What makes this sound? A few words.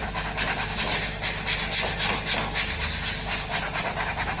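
rubbing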